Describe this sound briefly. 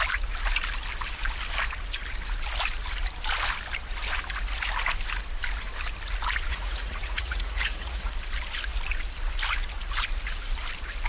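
Water trickling and bubbling in a steady run of irregular small splashes and pops, over a constant low hum.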